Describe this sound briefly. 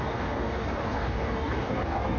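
JR E233-7000 series electric train under way, heard aboard its motor car MoHa E233-7401: a steady rumble of wheels on rail under a level hum from the traction motors.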